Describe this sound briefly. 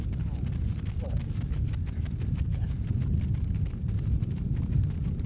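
Heavy wind buffeting on the microphone.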